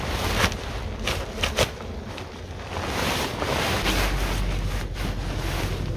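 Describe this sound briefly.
Nylon tent fabric swishing and rustling in bursts as a dome tent is handled and a pole is worked through it.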